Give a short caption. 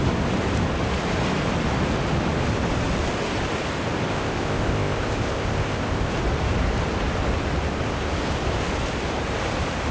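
Ocean surf washing in, a steady rushing with no single wave standing out.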